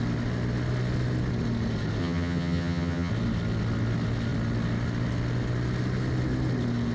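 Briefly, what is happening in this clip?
Single-cylinder Briggs & Stratton Animal four-stroke engine of a champ kart running at racing speed.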